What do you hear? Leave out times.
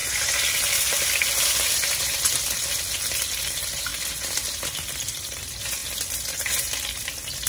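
Beef short ribs searing in hot grease in a wok, sizzling and crackling steadily as they are turned, the pan on high heat.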